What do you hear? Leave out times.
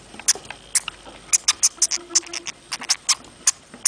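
Several different animal sound clips in turn.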